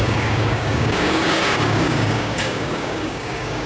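Chopped mushrooms frying in a pan, with a spatula stirring and scraping them around; the sizzle swells for a moment about one and a half seconds in.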